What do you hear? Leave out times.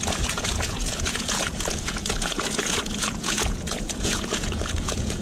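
A husky puppy digging in wet mud with its front paws and nose.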